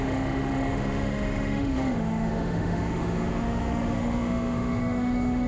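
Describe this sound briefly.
Lotus Exige 190's 1.8-litre Toyota four-cylinder engine under hard acceleration, heard from inside the cabin: its note climbs through the revs and dips back at each of several gear changes, over steady road and wind noise.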